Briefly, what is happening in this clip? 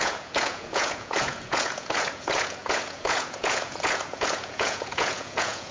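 A crowd clapping.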